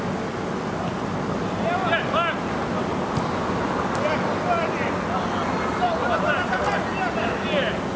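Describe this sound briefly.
Outdoor mini-football match sound.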